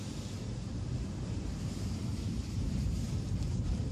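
Car driving on a wet road, heard from inside the cabin: steady road and tyre noise with a low engine hum.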